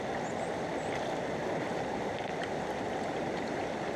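Shallow river water running steadily over rocks and stones.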